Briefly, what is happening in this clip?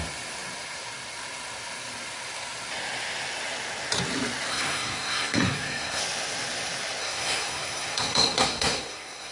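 Raw chicken pieces being handled in an aluminium pot on the stove.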